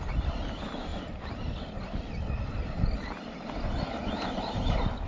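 Arrma Big Rock RC monster truck driving, its electric motor whining up briefly a few times over a steady low rumble.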